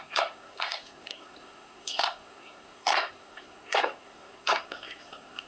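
Clicky slime being worked by hand, giving an uneven string of sharp, wet clicks and pops, about eight in all. The loudest comes about two and a half seconds in, and fainter small ticks follow near the end.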